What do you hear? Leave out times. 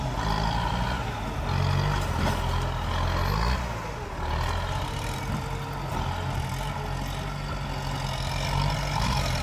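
Diesel engines of two farm tractors working under load as their front dozer blades push against a tree and a mound of earth.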